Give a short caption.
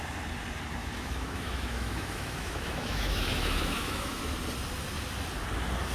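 Steady city traffic on a wet street.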